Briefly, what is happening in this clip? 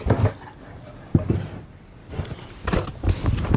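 Cardboard boxes and packaging being handled: a series of knocks, scrapes and rustles as the boxes are moved and set down.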